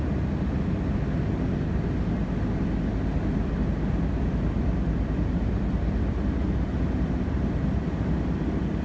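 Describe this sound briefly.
Four Wright R-1820 Cyclone nine-cylinder radial engines of a Boeing B-17G Flying Fortress droning steadily in flight, heard from inside the cockpit as a loud, low, unchanging drone.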